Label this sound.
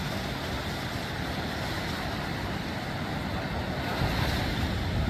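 surf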